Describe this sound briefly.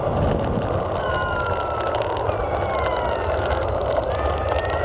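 Evolve Carbon GT electric skateboard riding over asphalt: a steady rumble of the wheels rolling on the road.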